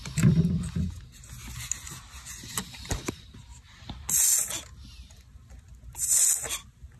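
Hand spray bottle squirted three times: short sharp hisses of mist, one about halfway through and two more about a second apart near the end. A soft low bump comes about half a second in.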